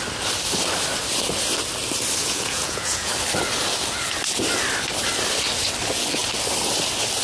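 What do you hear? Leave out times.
Footsteps pushing through dense woodland undergrowth: leaves and ferns brushing, with sharp cracks of sticks snapping now and then.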